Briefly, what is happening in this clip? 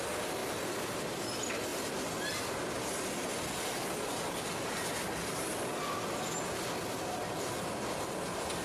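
Freight train of railroad tank cars rolling past close by: a loud, steady noise of steel wheels running on rail, with scattered short, faint wheel squeals.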